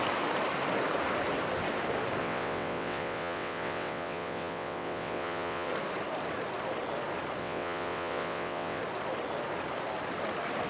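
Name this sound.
ocean waves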